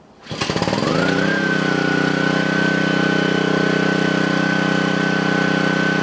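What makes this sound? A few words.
pressure washer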